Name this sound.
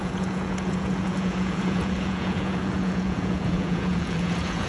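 motorboat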